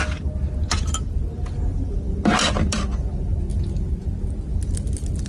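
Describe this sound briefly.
Crispy deep-fried crocodile head being torn apart by hand, its crust crackling and snapping in scattered clicks.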